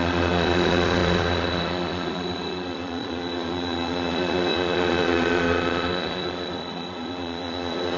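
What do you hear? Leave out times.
Kärcher Ranger upright vacuum cleaner (built by Sebo, impeller-style suction motor) running, with a steady high whine over its motor drone.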